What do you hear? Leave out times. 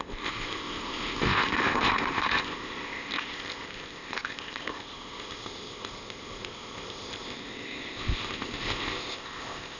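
Sea water sloshing and gurgling around a waterproof action camera on a surfboard as it goes under and comes back up, with loud splashes a handful of times.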